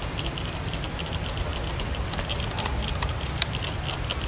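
Outdoor ambience: short high chirps repeat rapidly, several a second, over a low rumble, with a few sharp clicks.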